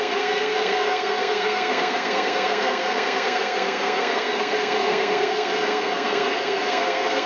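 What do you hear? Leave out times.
Angle grinder cutting steel, a steady high grinding hiss.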